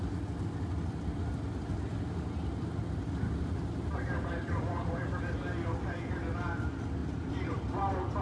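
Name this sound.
race car engine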